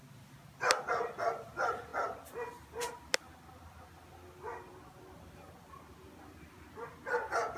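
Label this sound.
dog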